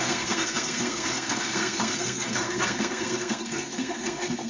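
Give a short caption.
Stainless-steel food processor running, its blade grinding pieces of dry bread into breadcrumbs: a loud, steady whirring and rattling hiss that starts abruptly and runs on evenly.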